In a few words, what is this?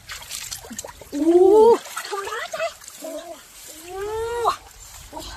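water splashing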